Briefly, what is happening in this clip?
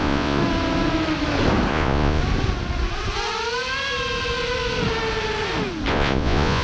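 F210 FPV quadcopter's brushless motors and propellers whining, the pitch swooping up and down again and again with the throttle, over a low rush of wind on the onboard camera's microphone.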